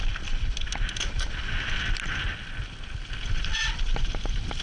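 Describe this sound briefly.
Mountain bike riding fast down a rough dirt trail: the tyres rumble and the bike rattles and knocks over the bumps, with wind buffeting the microphone.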